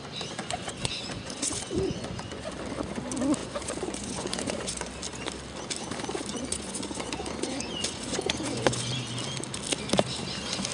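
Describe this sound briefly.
Feral rock pigeons feeding from a plastic bottle of seed.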